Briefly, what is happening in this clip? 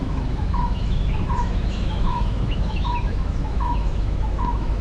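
Countryside ambience.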